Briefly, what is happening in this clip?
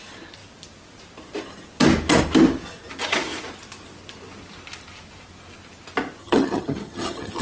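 Knocks, bumps and clatter of an old weathered wooden porch swing being carried, set down on a wooden workbench and handled: irregular bursts of wood-on-wood knocks with quieter stretches between.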